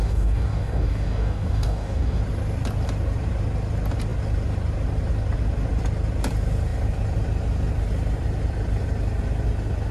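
Mercedes-Benz A180 idling, heard as a steady low rumble inside the cabin, with a few light clicks from the dashboard controls.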